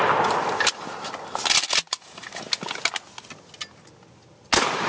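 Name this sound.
bang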